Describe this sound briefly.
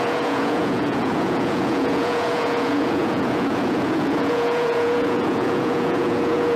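Underground mine ventilation fan surging.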